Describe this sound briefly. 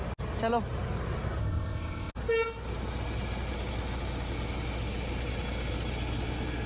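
Steady low rumble of vehicle engines and traffic.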